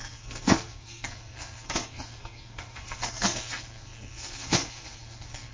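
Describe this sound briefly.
A Pomeranian's claws scratching and scraping at a cardboard box from inside it, in irregular rustling strokes.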